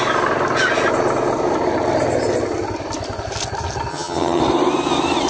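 Engine-like drone of RC model dump trucks driving over muddy dirt. It runs steadily, dips about two and a half seconds in, then a louder, deeper drone picks up from about four seconds in.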